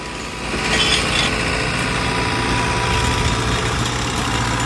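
Engine of a rail maintenance machine running steadily at idle, its hum growing louder about a second in.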